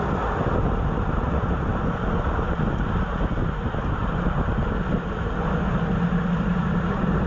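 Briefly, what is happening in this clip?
Steady wind rushing over the microphone of a camera mounted on a racing road bicycle, mixed with road noise from riding at about 25 to 28 mph.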